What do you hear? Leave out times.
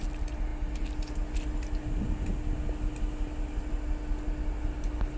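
Diesel-electric locomotive EMDX 7239 running while standing at the head of its train.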